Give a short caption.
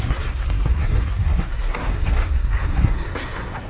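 Wind rumbling on the camera microphone over the clatter of a Schwinn Boundary hardtail mountain bike rolling down a dirt singletrack, with tyre crunch and frame rattles over bumps.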